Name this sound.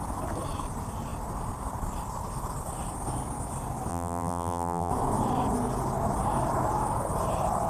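spray can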